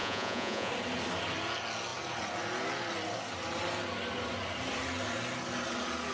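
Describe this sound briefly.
Engines of several enduro race cars revving as they race round a dirt track, overlapping engine notes rising and falling in pitch as the cars accelerate, lift off and pass.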